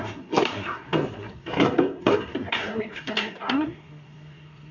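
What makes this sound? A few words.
spoon in pot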